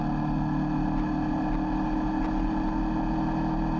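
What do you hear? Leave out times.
Sport motorcycle engine running steadily at cruising speed on the road.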